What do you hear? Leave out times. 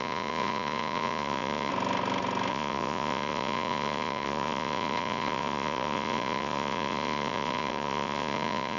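Craftsman walk-behind lawnmower's small single-cylinder engine running steadily at constant speed. This engine has a known knock, smokes and is a little low on compression.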